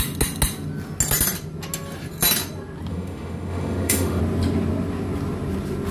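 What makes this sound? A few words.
electric drill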